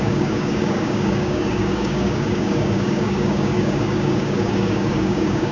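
Steady ventilation hum, a constant low drone with an even hiss over it that does not change.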